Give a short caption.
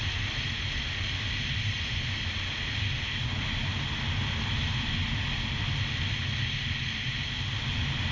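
Yamaha GP1200R personal watercraft's two-stroke three-cylinder engine running steadily while under way.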